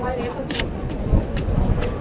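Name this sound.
camera shutter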